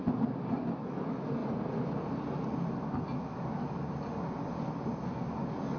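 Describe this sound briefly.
Metro train running at speed through a tunnel, heard from inside the carriage: a steady rumble of wheels and traction motors.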